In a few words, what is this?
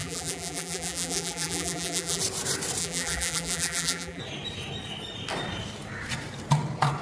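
toothbrush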